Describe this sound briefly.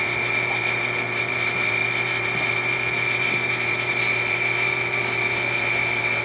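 Steady high-pitched whine over a low electrical hum from the Angel I plasma apparatus running under mains power, with a few faint ticks.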